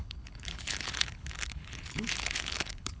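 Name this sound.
plastic bag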